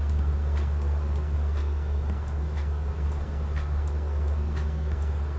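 Computer mouse button clicking in short, sharp, irregular clicks, roughly two a second, as points are selected and dragged. A steady low electrical hum runs underneath.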